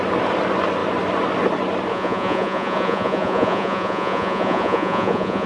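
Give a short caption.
Steady, unbroken drone of a nearby river passenger launch's diesel engine, a constant low hum with higher tones over a rushing wash of water and wind.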